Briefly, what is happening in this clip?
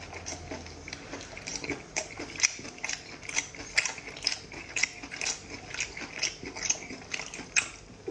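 Close-up eating sounds of a person chewing braised octopus: wet, sticky chewing and lip smacks, with several longer slurps as tentacles are sucked in, and light chopstick clicks against the plate.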